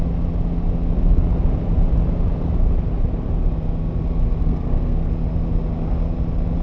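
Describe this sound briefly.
Yamaha Tracer 9 GT's three-cylinder engine heard from the rider's seat under way, over a low wind rumble.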